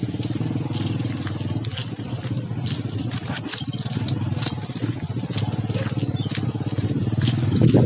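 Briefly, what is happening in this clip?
Small motorcycle engine running steadily while riding along a rough narrow path, with frequent light clicks and rattles.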